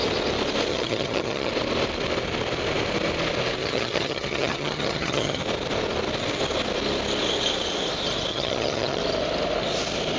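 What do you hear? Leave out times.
Go-kart engines running under load from onboard a rental kart, the engine note rising and falling as the kart accelerates and lifts off through the corners, with other karts running close by.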